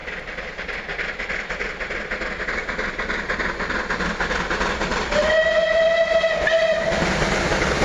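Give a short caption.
Merchant Navy Class 4-6-2 steam locomotive 35028 Clan Line approaching at speed, its noise growing steadily louder.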